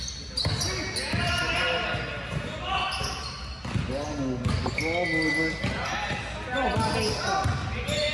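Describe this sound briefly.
A basketball bouncing on a wooden gym floor in play, with short knocks throughout, among players' and onlookers' voices echoing in a large hall.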